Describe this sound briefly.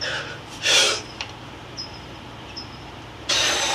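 A person breathing hard.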